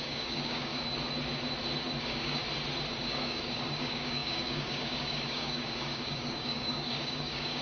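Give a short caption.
PCB laser marking machine and its production line running: a steady mechanical noise with a constant high-pitched whine.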